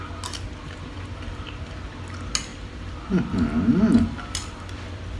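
Metal spoon clinking against a bowl, a few sharp clinks, while stirring sticky minced raw beef koi. About three seconds in there is a brief wavering pitched sound.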